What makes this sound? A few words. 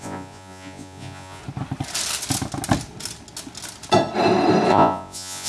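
aluminium foil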